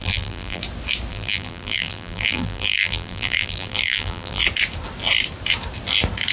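Small screwdriver turning screws into the parts of a scale model locomotive kit: faint, short scraping squeaks, about two a second, as each screw is worked in turn by turn.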